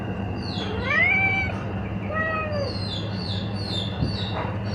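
Persian cat meowing twice: a longer call that rises and holds about a second in, then a shorter falling one. Faint high-pitched chirps repeat in the background.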